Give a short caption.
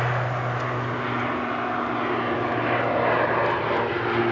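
Boeing 777-300 jet engines at taxi power, a steady rumble with whining tones that drift in pitch.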